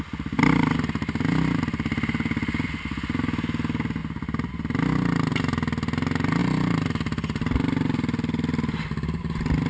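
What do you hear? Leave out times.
Snowmobile engine revving up and down under way.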